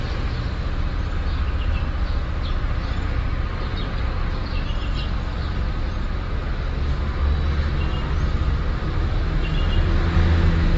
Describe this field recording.
In the square of the temple, Birds sound, Chicken sound, traffic sound, Sweeping voice